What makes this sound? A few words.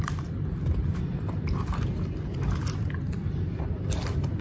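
slime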